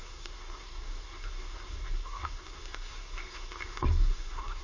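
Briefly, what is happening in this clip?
Choppy water slapping and splashing against a plastic kayak hull, heard as irregular knocks over a low rumble.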